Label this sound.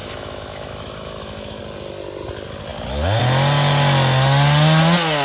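chainsaw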